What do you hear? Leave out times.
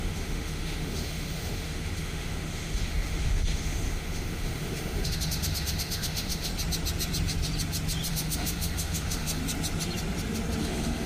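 Outdoor ambience.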